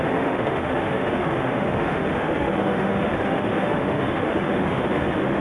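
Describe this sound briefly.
Cessna 152's four-cylinder Lycoming O-235 engine and propeller running steadily in cruise, a loud, unchanging drone with a low hum, heard from inside the cabin.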